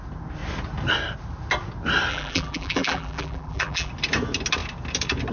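Hand tools clinking and knocking against metal on a car's underside: a string of irregular sharp clicks, with two short scrapes about one and two seconds in.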